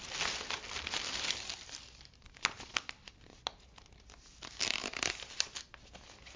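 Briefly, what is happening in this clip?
Plastic carrier bag and gift-wrapping paper crinkling and rustling in irregular bursts as a present is unwrapped by hand, with some tearing of the paper.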